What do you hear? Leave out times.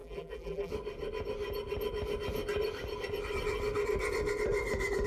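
Mini hacksaw cutting through a brass toilet closet bolt: rapid back-and-forth strokes of the blade rasping on the metal, with a steady ringing tone under them.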